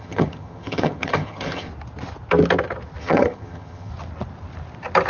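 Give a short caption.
Wooden loading ramps knocking and scraping against the trailer edge and concrete as they are pulled down and dragged.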